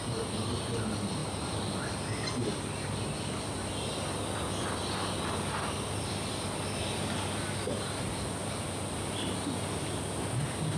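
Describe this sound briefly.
Steady, high-pitched drone of an insect chorus, with scattered faint chirps over it.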